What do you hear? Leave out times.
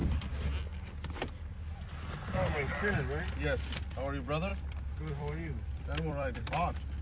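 Getting into a Toyota minivan: street noise.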